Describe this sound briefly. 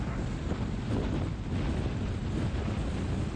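Wind rushing over an outside-mounted microphone on a Ford pickup driving at road speed, with tyre and engine noise underneath.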